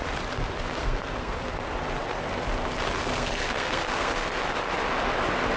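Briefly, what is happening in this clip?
A noise layer from an AKAI Force groovebox, a rain-like hiss scattered with small clicks and crackles, used as the background texture of a dub techno track.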